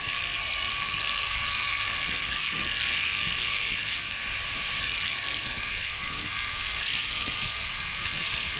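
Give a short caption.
Antonov An-124 Ruslan taxiing, its four D-18T turbofan engines running with a steady whine over a loud rush of air.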